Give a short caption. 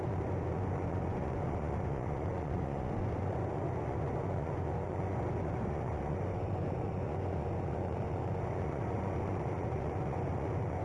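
Snowmobile engine running at a steady speed while riding, with a heavy low rumble that sounds like wind on the microphone.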